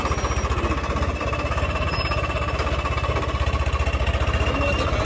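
Swaraj 855 FE tractor's three-cylinder diesel engine running steadily, with an even, rapid beat of firing pulses.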